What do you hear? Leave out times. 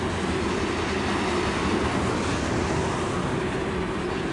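Freight train's covered hopper cars rolling past at close range, wheels clacking over the rail joints with a steady hum beneath.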